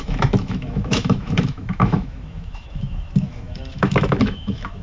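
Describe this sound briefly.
Small metal repair clamps clicking and clattering against each other and the bench as they are picked up and handled.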